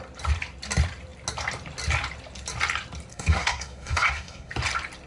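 Pieces of pork being squeezed and mixed by hand in a soy sauce marinade in a stainless steel pot: repeated wet squelching, about two squishes a second.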